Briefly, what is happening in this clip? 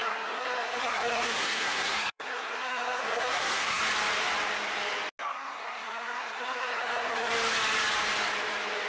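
Ferrari 458 and 488 Challenge race cars passing one after another at speed, their V8 engines at high revs. Each pass swells and fades while the engine note rises and falls in pitch. The sound drops out briefly several times between passes.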